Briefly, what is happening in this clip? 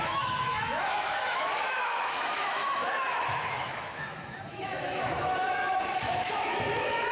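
A basketball being dribbled on a hardwood gym floor, with repeated bounces, under constant shouting and talk from players and spectators.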